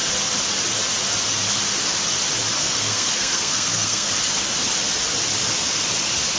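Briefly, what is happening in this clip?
A steady, unchanging rushing hiss.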